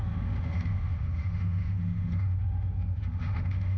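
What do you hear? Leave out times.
Honda Talon 1000 side-by-side's parallel-twin engine running steadily under way on a dirt trail.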